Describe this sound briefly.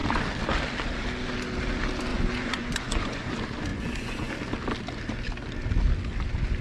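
Mountain bike riding over a rough rocky trail: tyres rolling and crunching over rock, with frequent sharp knocks and rattles from the bike and a steady rumble.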